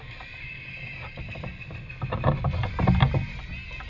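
Wind rumble and knocking on the microphone of a camera raised high on a pole, growing louder about two seconds in.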